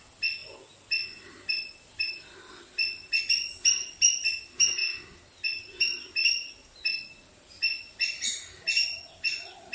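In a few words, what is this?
bird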